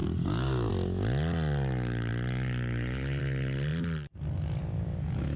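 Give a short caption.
Motocross dirt bike engines revving hard, their pitch rising and falling again and again as the bikes accelerate out of corners and back off.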